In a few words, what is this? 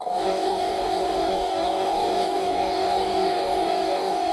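air compressor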